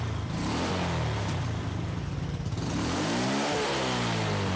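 Honda Wave motorbike's small single-cylinder four-stroke engine idling steadily, then revved up once and allowed to fall back to idle about three seconds in.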